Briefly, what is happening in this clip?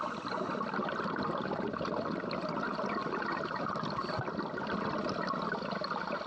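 Scuba regulator heard underwater.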